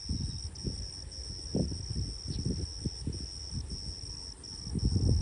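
Insects trilling in a steady high band with short breaks about every half second, over wind buffeting the microphone in irregular low gusts.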